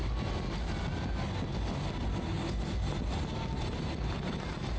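Continuous barrage of fireworks: rapid, overlapping bangs and crackles that blend into a heavy low rumble.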